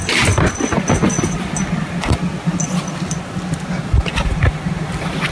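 A kitten scampering back across tatami with its fetch toy and a phone being handled close by: scattered light taps, clicks and rustles, with a sharp click about two seconds in and a thin high ringing that comes and goes.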